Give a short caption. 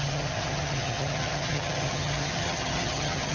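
Post-war O gauge toy trains running on tubular three-rail track: the steady rumble and clatter of wheels and motors.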